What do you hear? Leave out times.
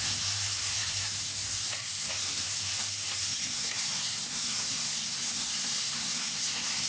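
Diced potato, carrots and green peas sizzling in oil and butter in a stainless steel pot: a steady high hiss of frying, with a low steady hum underneath.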